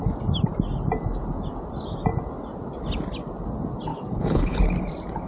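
Songbirds chirping: many short, high chirps and tweets, overlapping and irregular, with a harsher, noisier call about four and a half seconds in. A few soft knocks sound underneath.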